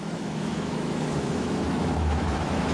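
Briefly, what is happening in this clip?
A delivery van driving along a street: its engine running with tyre and road noise.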